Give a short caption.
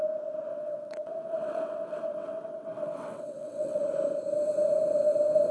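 Wind howling: a steady whistling tone over a hiss, swelling and easing in gusts.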